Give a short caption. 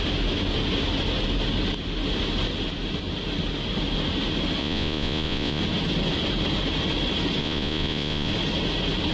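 A freight train of tank cars rolling past, a steady rumble and rush of wheels on rail with a constant high ring over it, picked up by a trackside webcam microphone.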